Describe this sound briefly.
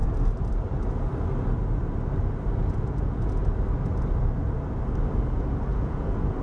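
Steady low road rumble heard from inside a moving car's cabin: tyre and engine noise while driving.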